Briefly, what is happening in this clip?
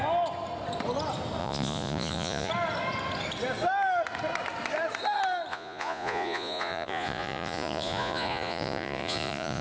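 Basketball game on a hardwood gym floor: the ball dribbling and bouncing, with players and spectators calling out indistinctly, echoing in the large hall.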